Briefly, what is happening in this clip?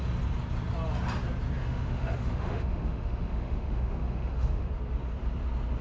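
A steady low mechanical drone throughout, with scattered knocks and clunks from handling a concert grand piano as its legs and lyre are taken off.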